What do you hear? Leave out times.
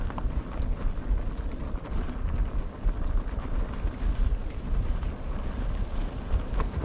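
Wind buffeting the microphone of a handheld camera on a moving bicycle, a heavy rumbling rush, with the crunch and rattle of tyres rolling over a gravel trail.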